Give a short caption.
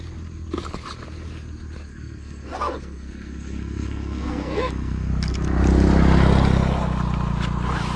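Camping gear and bags being handled and packed, with scattered clicks, knocks and rustles.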